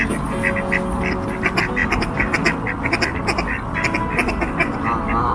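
Ducks quacking over and over in a fast, chattering series.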